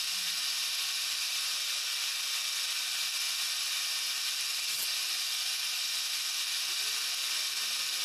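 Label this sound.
milling machine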